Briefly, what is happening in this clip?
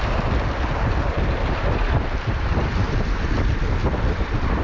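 Wind buffeting the microphone of a camera riding on a racing bicycle at speed: a loud, steady rushing noise, heaviest in the low end.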